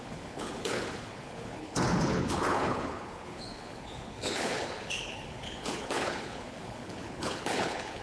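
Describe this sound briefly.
Squash ball being hit back and forth.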